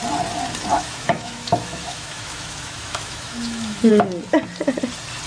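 Chopped garlic sizzling in oil in a nonstick frying pan while a wooden spoon stirs it, with a couple of sharp knocks of the spoon against the pan about a second in. A short cluster of high sliding pitched sounds, the loudest moment, comes a little past the middle.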